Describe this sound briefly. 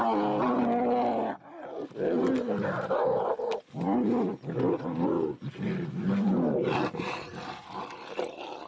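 Tigers growling and roaring while fighting, locked together biting at each other.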